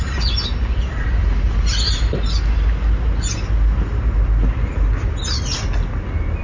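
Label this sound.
bird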